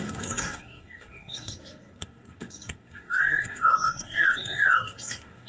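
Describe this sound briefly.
A caged jungle flycatcher (sikatan rimba) flutters around its wire-mesh cage, wings flapping in several bursts. Between the bursts it gives short whistled call notes that curve up and down, and tiny high chirps.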